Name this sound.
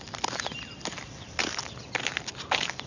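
footsteps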